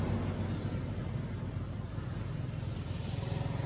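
Steady low rumble of a motor vehicle engine running.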